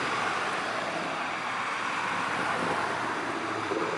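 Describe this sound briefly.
Classic and muscle cars driving past one after another, engines running over tyre noise on the road.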